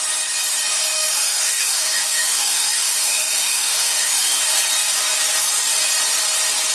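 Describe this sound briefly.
Horizontal band sawmill blade cutting lengthwise through a log: a steady sawing hiss with a faint steady whine.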